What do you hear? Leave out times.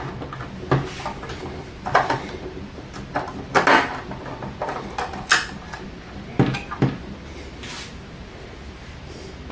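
Irregular clicks and knocks of the plastic housing and control board of a De'Longhi Special T capsule machine being handled and worked with a small Phillips screwdriver.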